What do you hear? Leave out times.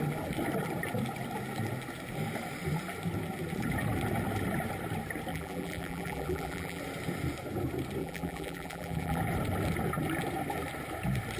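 Scuba diver breathing underwater through a regulator.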